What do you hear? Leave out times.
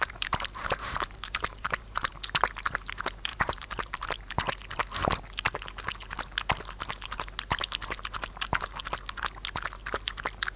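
Shih Tzu rapidly lapping broth from a stainless steel bowl, a quick run of wet tongue clicks and slurps close to the microphone, with a few dull knocks as the bowl is bumped.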